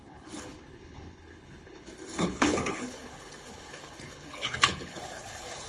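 Water splashing briefly about two and a half seconds in, from the water held on top of a cooking pan's lid, followed by a sharp metal clink a couple of seconds later.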